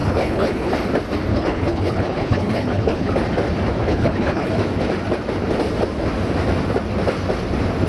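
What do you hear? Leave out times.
Loaded container wagons of a freight train rolling past, the wheels clicking rapidly over the rail joints under a steady rumble of wheels on rail.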